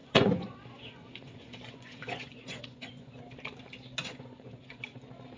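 Drained spaghetti tipped from a plastic colander into a pot of sauce, landing with a thud about a third of a second in, then stirred with a utensil that clicks and scrapes against the pot. A steady low hum runs underneath.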